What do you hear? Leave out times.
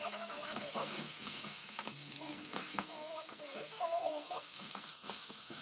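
Chopped onions and tomato sizzling in oil in a frying pan while a steel ladle stirs them.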